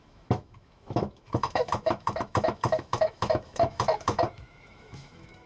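Hand-pump pressure sprayer being pumped up: two single strokes, then a quick run of about a dozen even strokes, roughly four a second, each with a short squeaky whoosh of the plunger, stopping about four seconds in.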